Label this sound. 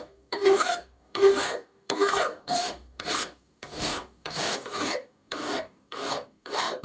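metal file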